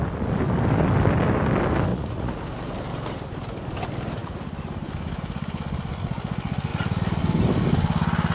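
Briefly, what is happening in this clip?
Go-kart's small engine with wind rushing over the microphone while riding.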